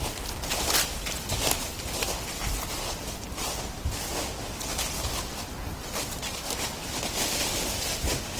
Sound effects > Human sounds and actions
walking slow mono
Walking slowly in the forest in mono
slow, walk, forest, mono